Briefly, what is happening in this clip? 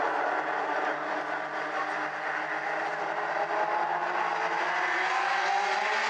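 A pack of Legends race cars with motorcycle engines running together at a steady pace.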